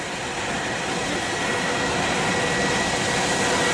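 Jet airliner's engines passing low overhead: a steady roar with a thin high whine, growing louder as the plane approaches.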